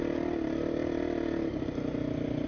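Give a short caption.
Dirt bike engine running under load on a rough off-road trail.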